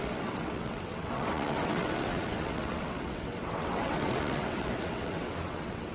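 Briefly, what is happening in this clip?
Concept2 rowing machine's fan flywheel whooshing with each pull.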